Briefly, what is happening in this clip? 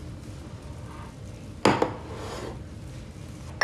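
Ceramic coffee cups clinking sharply several times as they are lifted and set down, some strikes doubled and ringing briefly.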